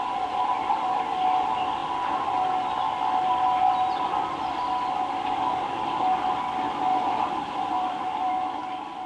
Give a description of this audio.
Vibrations in solids can be pickup by a contact microphone. Here the vibrations in the metal pipe caused by flowing water are heard.